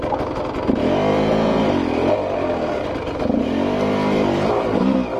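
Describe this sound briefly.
Enduro dirt bike engine running under load, the revs rising and falling again and again as the throttle is worked over rough trail.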